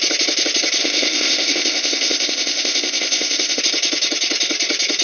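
Rebuilt Clarkson single-cylinder vertical steam engine running steadily, with a quick, even beat of strokes.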